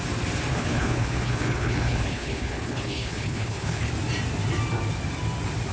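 Steady low mechanical rumble of background noise, with a few faint clinks over it.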